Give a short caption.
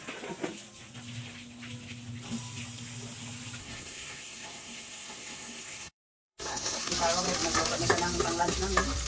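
Kitchen sounds during food preparation: a steady sizzling hiss with scattered light clicks.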